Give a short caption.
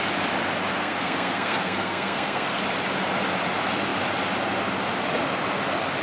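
Steady low drone of ships' diesel engines over the wash of water.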